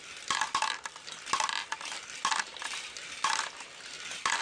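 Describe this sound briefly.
Marbles rolling down a toy marble run's plastic spiral tracks, a steady rolling rattle that swells and fades in two long runs.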